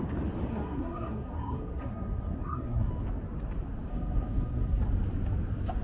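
Outdoor street ambience: a steady low rumble of wind and traffic, with faint short high chirps now and then.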